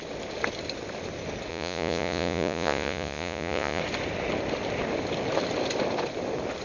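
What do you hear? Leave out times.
Mountain bike riding down a dirt forest trail: a steady rumble of tyres rolling over dirt and stones, with scattered clicks and rattles from the bike.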